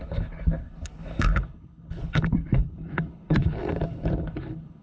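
Handling noise from a handheld camera being moved and carried: scattered knocks, clicks and rustles, the sharpest about a second and a half and three and a half seconds in, over a faint steady low hum.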